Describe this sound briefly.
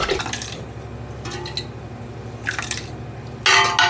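Wet, pulped elderberries sloshing and splatting as they are scooped from a stainless steel pot and poured into a fruit press. There are a few sharp clinks against the metal pot that ring briefly.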